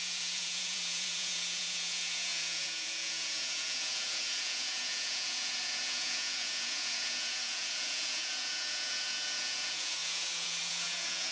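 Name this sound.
angle grinder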